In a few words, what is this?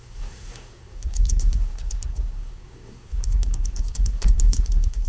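computer keyboard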